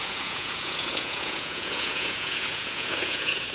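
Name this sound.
hose spray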